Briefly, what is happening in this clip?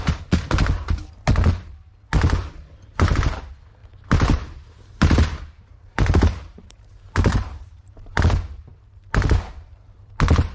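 Close gunfire.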